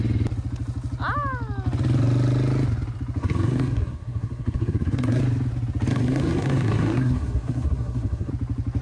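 A quad-bike (ATV) engine running under way. Its note repeatedly swells as the throttle opens and drops back to a slower, pulsing chug as it eases off.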